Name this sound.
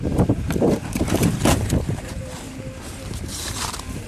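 footsteps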